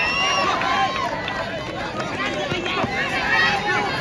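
A crowd of spectators and players shouting and calling out over one another at a kho-kho match, with several high-pitched shouts rising and falling.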